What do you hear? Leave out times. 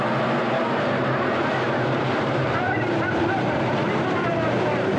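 A pack of IMCA sport modified dirt-track race cars running at speed, their V8 engines loud and continuous, pitch rising and falling as the cars accelerate and pass.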